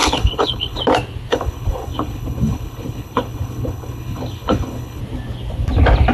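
Screwdriver turning flathead screws out of a plastic battery case, giving irregular small clicks and scrapes, the sharpest about a second in. Birds chirp faintly in the background.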